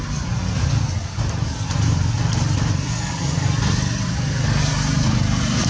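A motor vehicle engine runs as a steady low rumble, growing a little louder near the end, with a few faint clicks over it.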